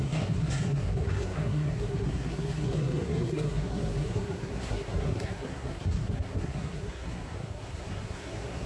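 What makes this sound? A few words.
traffic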